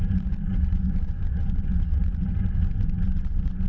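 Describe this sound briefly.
Steady rumble of wind on a bicycle-mounted GoPro's microphone, with tyre and road noise from the bike being ridden.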